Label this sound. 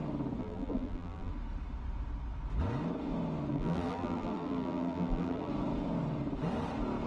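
car engine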